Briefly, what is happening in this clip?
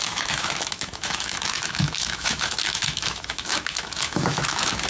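Ziploc gallon-sized plastic freezer bag crinkling and rustling in irregular bursts as it is opened and pressed flat by hand over a wrapped sandwich to squeeze out the air.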